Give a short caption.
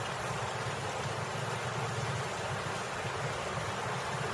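Water pouring over a boulder fountain, a steady splashing rush, mixed with vehicle engines idling in traffic.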